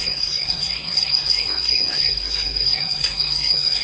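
Insects chirping about three times a second over a steady high-pitched drone, with one sharp click a little past three seconds in.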